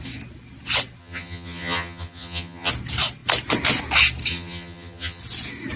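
Crepe paper being accordion-folded by hand: faint, irregular crinkles and rustles as the folds are pressed in.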